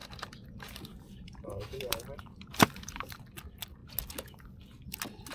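Gloved hands working fish out of a nylon gill net: scattered small clicks, crackles and rustles of net mesh and fish being handled, with one sharp knock about three seconds in. A faint low steady hum runs underneath.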